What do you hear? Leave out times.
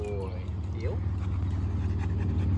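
A road vehicle's engine, a low rumble growing steadily louder as it approaches.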